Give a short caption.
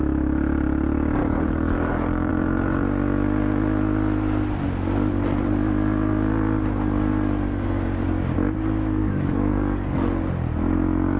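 Off-road vehicle engine running under load, its pitch rising and falling with the throttle, with several brief dips where the throttle is let off.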